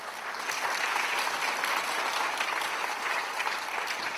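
Audience applauding: the clapping builds within the first second, holds steady, and begins to fade near the end.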